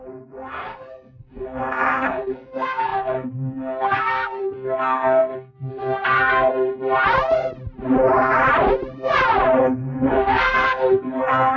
Wobbling Computer Sounds
A wobbly sci-fi soundscape. I hope you like it!
If you want, you can always buy me a coffee. Thanks!
ambiance, atmosphere, noise, soundscape